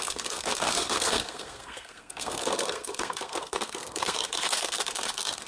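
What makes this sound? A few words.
plastic packaging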